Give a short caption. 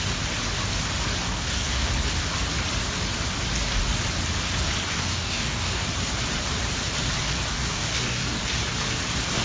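Steady light rain falling, an even hiss with no thunder.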